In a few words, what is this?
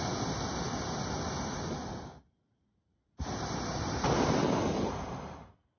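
balloon burner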